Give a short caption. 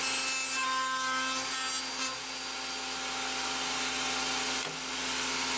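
Table-mounted router running at full speed just after spin-up, a steady high whine, while a small walnut strip's end is fed past its 1/8-inch round-over bit, adding a rough wood-cutting sound.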